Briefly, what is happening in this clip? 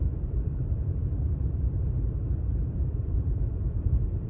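BMW 760 V12 sedan under way at a steady speed: an even low rumble of engine and road noise that holds without change.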